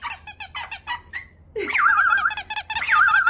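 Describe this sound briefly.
Handheld rubber squeaky toy squeezed over and over.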